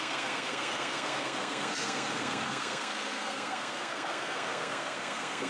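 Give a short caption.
A slow convoy of tow trucks, a semi tractor and pickup trucks passing close by.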